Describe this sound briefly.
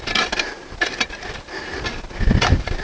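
Steel shovel scraping and chopping through loose topsoil as it is spread out evenly in a deep planting hole: a long, uneven run of short scrapes and knocks.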